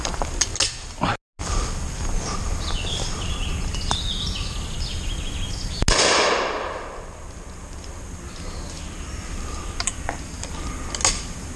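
A single shotgun shot about five and a half seconds in, its report dying away through the trees over about a second. Shorter sharp cracks come near the start and near the end.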